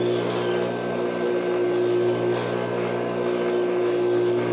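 Juki industrial sewing machine's motor humming steadily at a fixed pitch, with one sharp click near the end.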